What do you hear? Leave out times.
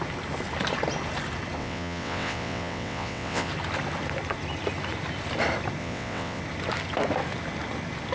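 A boat's motor humming low and steady, with a few sharp knocks and taps scattered through.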